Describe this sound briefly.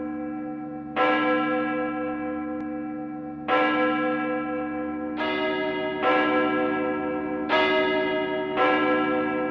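Church bells ringing.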